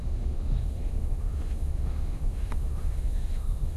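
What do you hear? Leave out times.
Outdoor ambience.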